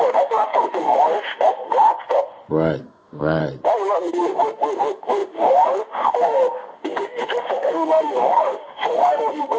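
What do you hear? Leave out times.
Speech only: a man talking continuously, with thin sound that has little bass, from a played-back video clip.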